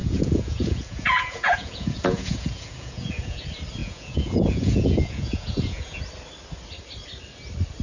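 Domestic fowl calling in a few short pitched bursts about a second in, ending in a sharp note, over a low, uneven rumble that comes and goes. Faint small-bird chirps follow a few seconds later.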